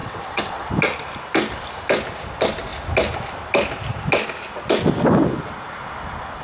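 A regular series of sharp knocks, about two a second and ten in all, each with a short ring, stopping about four and a half seconds in.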